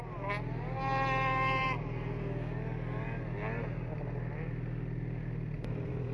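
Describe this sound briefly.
Snowmobile engine revving hard as the sled climbs and jumps a snow mound.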